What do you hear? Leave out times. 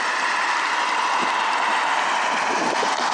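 A car drives up and across a railroad grade crossing: a rising hiss of tyres on the road.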